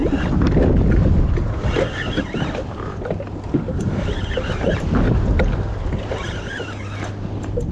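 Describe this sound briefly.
Wind buffeting the microphone and choppy sea water slapping against a kayak hull, an irregular low rumble that swells and falls.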